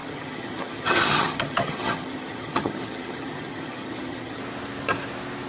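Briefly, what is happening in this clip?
Lid of a metal paint can being pried open with a screwdriver and lifted off.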